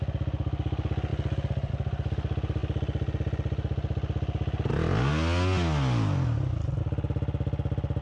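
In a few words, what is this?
motorcycle engine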